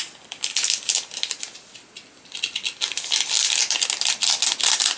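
Plastic sachet crinkling and crackling rapidly as carbonara seasoning powder is shaken out of it, in two bouts, the second longer and louder.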